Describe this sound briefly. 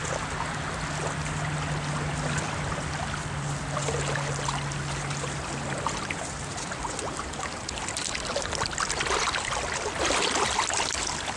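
A dachshund wading in shallow sea water at the shoreline, its paws splashing irregularly in clusters over the lapping of small waves on sand.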